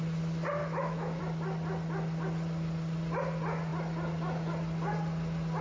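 Dogs barking several times over the steady low hum of the boom lift's motor, which stops about five and a half seconds in.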